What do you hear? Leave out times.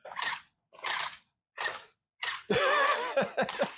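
Gel ball blasters firing.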